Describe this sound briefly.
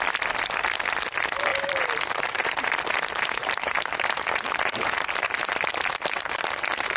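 Audience applauding.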